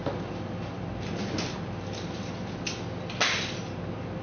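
A few short clicks and rustles over a steady low hum: handling noise as over-ear headphones are picked up and pressed onto the ears. The loudest is a brief rustle about three seconds in.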